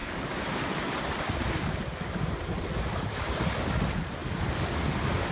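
Black Sea surf washing onto a sandy beach, rising in a couple of swells, with wind rumbling on the microphone.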